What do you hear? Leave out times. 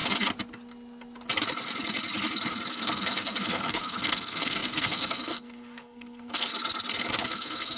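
Hacksaw blade rasping back and forth in the square threads of a steel C-clamp screw held in a vise, scraping out scale and excess silver solder.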